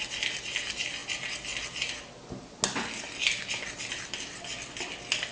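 Metal spoon stirring a soft butter and grated-cheese mixture in a glass bowl, scraping and clinking against the glass in quick repeated strokes. There is a short pause a little after two seconds, then a sharp knock, then the stirring goes on.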